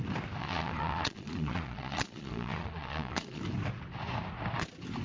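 A battery of black-powder muzzle-loading field cannons firing in sequence, one gun after another: several sharp blasts about a second or so apart, the low rumble of each shot rolling on into the next.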